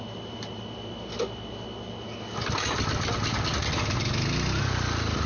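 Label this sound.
small engine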